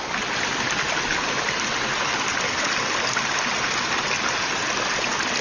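A small, rocky mountain stream running over stones, giving a steady, even rush of water.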